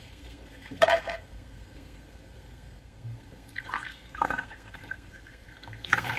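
Water poured from a plastic bottle into a glass tumbler, splashing into the glass in two stretches, the second louder, after a brief handling sound about half a second in.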